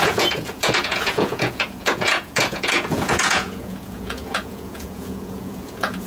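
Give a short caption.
Xpelair Taurus T10 fan's motor overvolted to about 2,000 volts from a microwave oven transformer and burning, giving off many sharp crackles and snaps over a faint electrical hum.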